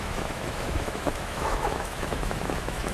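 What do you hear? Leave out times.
Steady rain falling on wet ground, an even hiss.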